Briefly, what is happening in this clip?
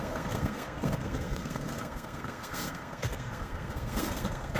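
Spiral notebooks knocking and clattering as they are handled and packed into reusable shopping bags.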